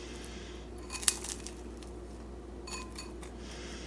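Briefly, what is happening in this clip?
Metal fork scraping and clinking against a ceramic bowl in scattered short strokes as it pries a sticky rice crispy treat loose.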